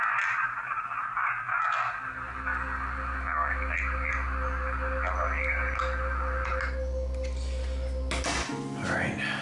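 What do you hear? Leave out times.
Spirit box radio sweep through a small speaker.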